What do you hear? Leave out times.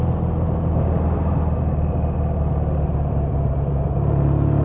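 BSA A65's 650 cc parallel-twin engine running under way.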